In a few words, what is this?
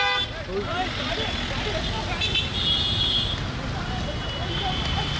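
car horn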